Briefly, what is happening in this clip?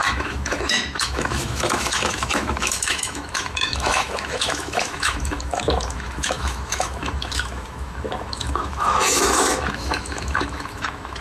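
Close-miked eating sounds: wet chewing, sucking and lip smacks from eating saucy crayfish, in quick irregular clicks, with a few louder, longer slurps, about three, spread through.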